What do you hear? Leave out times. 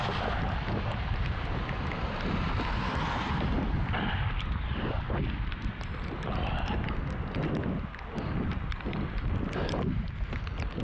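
Wind buffeting the microphone of a bicycle-mounted camera, with tyre hiss on wet pavement and scattered clicks as the bike rolls over cracks.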